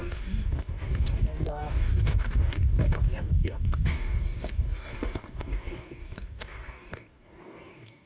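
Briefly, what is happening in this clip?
Wind buffeting the microphone in uneven gusts, with faint voices behind it.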